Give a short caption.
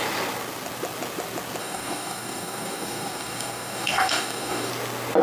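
Whisky poured from a small glass sample bottle into a nosing glass, with glass clinks and knocks on the table.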